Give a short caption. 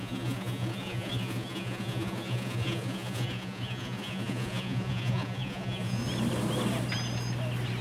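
A steady low engine drone in the background.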